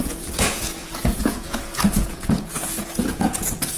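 Cardboard box being handled and its flaps pulled open: an irregular run of knocks, scrapes and rustles of cardboard, the loudest right at the start.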